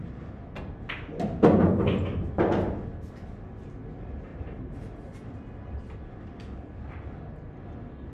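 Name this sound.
pool balls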